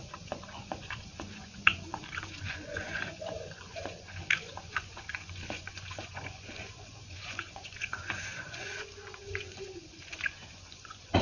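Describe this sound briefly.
Close-up eating sounds of a mouthful of rice with curry and crushed papadam: wet chewing and lip-smacking, with many small crisp clicks and crackles scattered throughout. Soft squelching comes from fingers mixing the food on a steel plate.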